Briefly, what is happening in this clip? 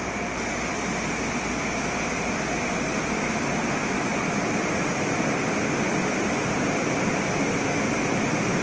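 Car wash tunnel dryer blowers running steadily: a loud, even rush of air with a high whine on top, blasting water off the van's body.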